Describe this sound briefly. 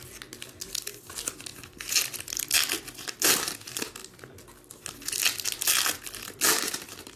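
Foil trading-card packs being torn open and crinkled by hand: repeated, irregular crackling and tearing of the foil wrappers.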